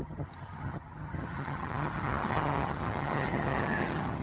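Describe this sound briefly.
Wind buffeting the microphone, with a road vehicle passing close by.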